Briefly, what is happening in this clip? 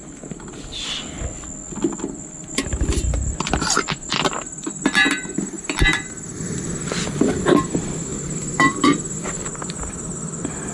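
Meat frying in a small pan on a portable gas-canister stove.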